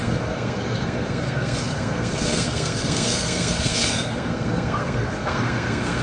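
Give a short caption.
Steady low outdoor rumble.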